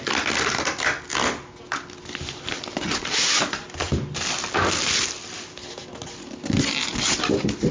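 Packaging being torn open and crinkled, and stiff cardboard sheets handled and slid apart, in irregular bursts of rustling and scraping.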